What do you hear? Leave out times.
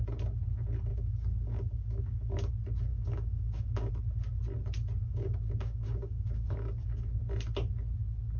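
Irregular small clicks and taps of a screwdriver and fingers working a screw into the plastic tail-wheel fitting of a foam model plane, over a steady low hum.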